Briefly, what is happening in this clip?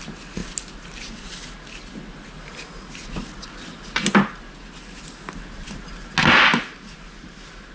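Braided cord being handled and drawn through itself as a knot is worked onto a carabiner, with faint rustles and ticks.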